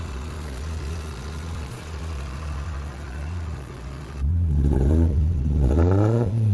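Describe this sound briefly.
Toyota Cressida's swapped-in 1JZ straight-six idling through its exhaust.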